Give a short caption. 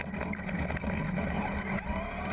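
Traxxas Slash RC truck driving, heard from a camera mounted on the truck: motor and drivetrain noise over the rumble of tyres on gravel and road. It starts with two short spurts.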